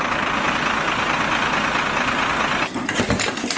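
A loud, steady rushing noise for about three seconds that starts and stops abruptly, followed by scattered clicks and light knocks near the end.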